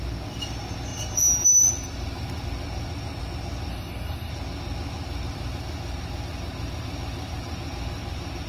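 JR Hokkaido H100 DECMO diesel-electric railcar running steadily at the platform, its diesel engine and generator giving a low even rumble. About a second in, a short, loud, high-pitched squeal sounds twice in quick succession.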